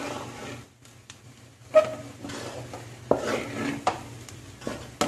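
A wooden spatula stirring and scraping cooked fried rice around a metal pot, with irregular knocks of the spatula against the pot, the loudest about two seconds in with a short ring.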